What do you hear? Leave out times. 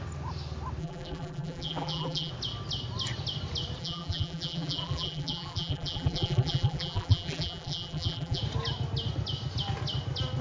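A small animal's high chirping call.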